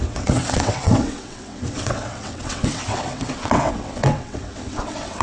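Silicone spatula folding thick, airy chocolate sponge batter in a stainless steel bowl: soft, faint squishing strokes. Three sharp taps come in the second half, the last the loudest.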